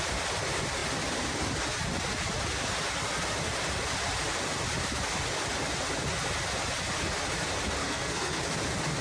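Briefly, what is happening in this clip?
Waterfall pouring into a rocky pool, a steady full rush of falling water.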